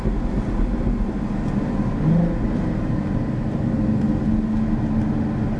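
Jaguar F-Type sports car driving on a winding road, its engine heard over a heavy low road and wind rumble. Near the end the engine note grows strong and climbs as the car accelerates.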